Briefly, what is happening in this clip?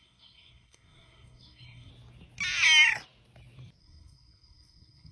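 Black-and-white domestic cat meowing.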